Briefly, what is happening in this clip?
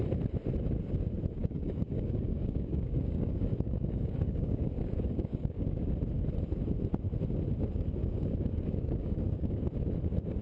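Steady low wind rumble and road noise from a car driving at highway speed, heard through a roof-mounted action camera buffeted by the airflow.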